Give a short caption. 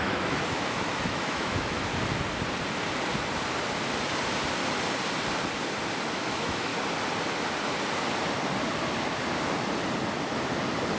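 Ocean waves breaking and washing in, a steady rushing surf noise.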